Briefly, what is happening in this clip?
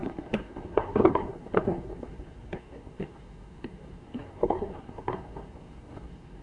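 Scattered clicking, tapping and rustling of the plastic motor housing and wiring of a Dyson DC37 vacuum cleaner being handled and fitted together by hand.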